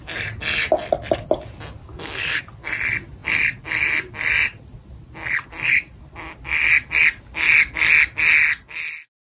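A yellow budgerigar, gripped in the hand for claw trimming, gives a long run of short, harsh squawks, often about two a second: the protest of a restrained budgie. A few sharp clicks come about half a second in. The squawks stop abruptly near the end.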